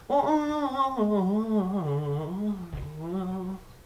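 A young man's unaccompanied wordless singing: one long wavering vocal line that slides downward in pitch, with a brief break near the end.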